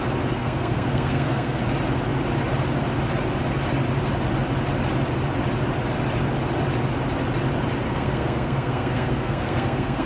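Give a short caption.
Steady low mechanical drone that holds at an even level without change.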